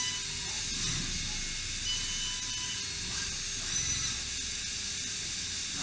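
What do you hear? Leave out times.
DMG Mori DMU 65 monoBLOCK five-axis CNC machining center milling an aluminum block under flood coolant: steady cutting noise with coolant spray hiss and a high cutting tone that comes and goes.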